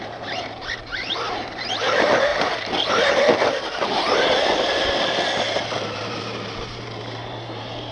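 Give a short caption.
Brushless electric motor of a Traxxas RC truck whining, rising and falling in pitch as the throttle is worked, over tyres scrabbling and sliding on loose desert dirt.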